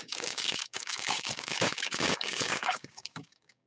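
A 2020 Panini Diamond Kings baseball card pack being torn open by hand, its wrapper crinkling and ripping loudly for about three seconds before dying away.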